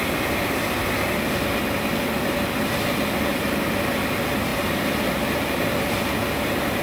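A floating jet aerator running: a steady mechanical hum over the even rush of aerated water churning up at the surface.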